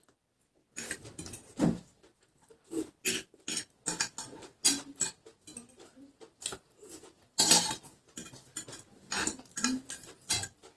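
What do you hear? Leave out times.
Close-up eating sounds: chewing Maggi instant noodles.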